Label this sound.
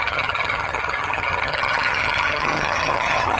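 tractor engine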